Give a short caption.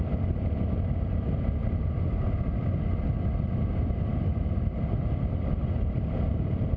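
Harley-Davidson V-twin motorcycle cruising steadily at road speed, heard from the rider's seat: a low, even engine drone mixed with heavy wind rush on the helmet-mounted camera.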